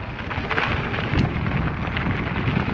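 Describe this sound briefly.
Wind buffeting the on-board camera's microphone while a Specialized Turbo Levo e-mountain bike climbs a rough 4WD track, its tyres crunching and rattling over loose stones with scattered sharp knocks.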